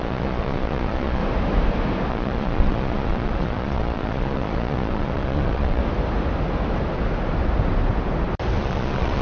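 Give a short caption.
Steady rush of Baltic Sea surf breaking on the shore, mixed with wind.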